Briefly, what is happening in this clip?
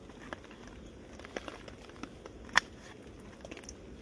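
Small titanium knife cutting a raw potato into chips on a wooden chopping board: irregular knocks and clicks of the blade going through the potato and striking the board.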